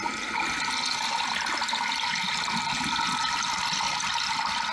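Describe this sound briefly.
Water rushing steadily past a moving boat, heard underwater, with a steady hum of several even tones from the boat's machinery running through it.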